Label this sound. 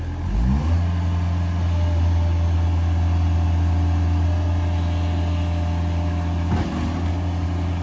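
skid steer loader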